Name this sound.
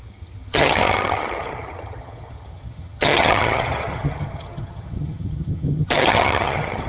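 revolver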